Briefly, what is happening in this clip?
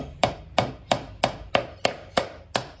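Claw hammer tapping a 6mm oak dowel into a drilled hole to pin a mortise and tenon joint.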